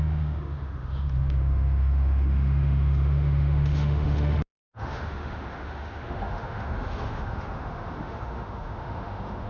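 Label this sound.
motor hum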